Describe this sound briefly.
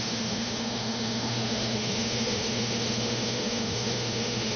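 Steaks sizzling in a hot ridged grill pan: a steady frying hiss, with a few brief knocks.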